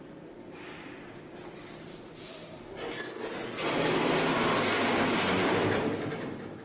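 Doors of an old Thyssen inclined elevator sliding shut. A steady low hum gives way, about two and a half seconds in, to a short high tone, then a loud noisy rumble that lasts about three seconds before it fades. The elevator is in very bad shape.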